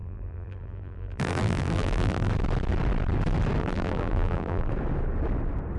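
A low idling rumble, then, about a second in, a sudden loud blast from a tank's main gun firing. The noise rolls on for several seconds and cuts off suddenly near the end.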